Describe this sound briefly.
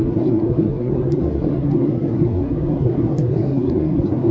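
Steady cabin noise of a Ryanair Boeing 737 on descent, heard from a window seat beside the wing engine: the even rumble and hiss of the jet engines and airflow.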